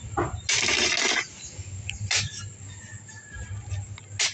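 A hand hoe chopping into stony soil and roots while a small hole is dug: a longer scraping stroke about a second in, then single sharp strikes about two and a half and four and a half seconds in.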